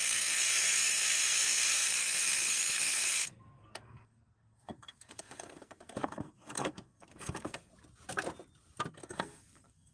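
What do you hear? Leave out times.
Milwaukee M12 cordless 3/8-inch extended-reach ratchet running in several long bursts.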